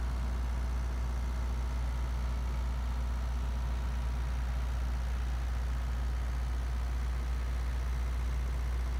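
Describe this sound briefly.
Isuzu B-4BG1 four-cylinder diesel engine of an MQ Power WhisperWatt 45 generator running at a steady speed just after starting.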